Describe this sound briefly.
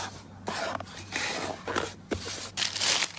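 Plastic packaging and wrapped washi tape rolls rustling and crinkling as they are handled and packed, with cardboard scraping, in irregular bursts.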